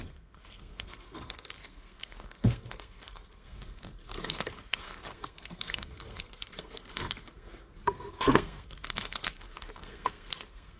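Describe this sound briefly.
Foil cat-food pouches being torn open and crinkled by hand, a continual crackly rustle, with a few loud sharp knocks.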